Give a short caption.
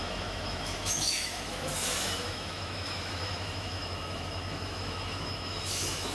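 WDP4D diesel locomotive's EMD 710 two-stroke engine running as it rolls slowly past, with steady high-pitched wheel squeal.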